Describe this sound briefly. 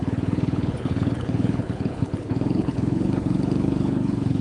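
Motorcycle engine running steadily at low speed along a rough dirt track.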